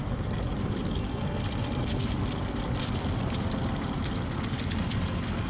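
Electric skateboard rolling fast along an asphalt path: a steady rumble of its wheels on the rough surface, with many small scattered clicks.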